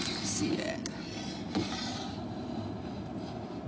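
Pull-out freezer drawer sliding on its rails: a low rumble with a click about a second in and a knock shortly after.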